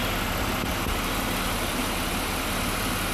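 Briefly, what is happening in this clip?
2004 Buick LeSabre's 3.8-litre 3800 Series II V6 idling steadily.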